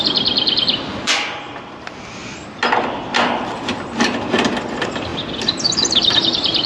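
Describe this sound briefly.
Sheet-metal screws being backed out of an AC condenser unit's service panel with a 5/16-inch driver: three spells of quick, even clicking, with sharp metal knocks between them.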